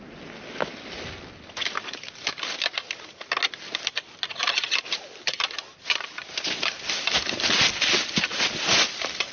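Deer rattling: rapid, irregular clicks and clashes, made to imitate two bucks sparring, starting about one and a half seconds in and going on in bursts.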